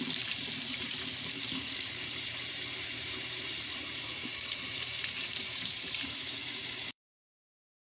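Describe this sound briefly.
Tap water running into a sink and splashing over fingers and a small metal vape-tank part being rinsed under the stream.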